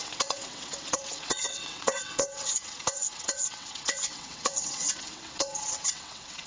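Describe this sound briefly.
Matzo brei batter of wet matzo and egg sizzling as it goes into hot oil in a frying pan.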